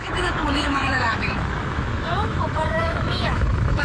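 Steady low rumble of a car heard from inside the cabin, under soft, quiet talking.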